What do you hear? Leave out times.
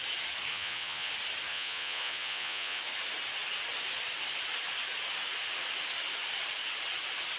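Heavy rain falling steadily, with a stream of runoff pouring off a roof edge and splashing onto a wet concrete yard. The sound is an even, unbroken hiss.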